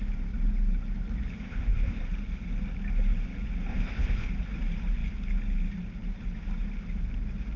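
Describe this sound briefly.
Sailboat under sail: water washing along the hull and wake, with wind rumbling on the microphone, a steady unbroken noise that swells and eases.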